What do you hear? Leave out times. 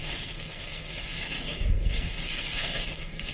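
Grated roasted coconut and sugar being squeezed and pressed by hand on a steel plate: a crackly crumbling rustle with small scrapes and ticks against the metal.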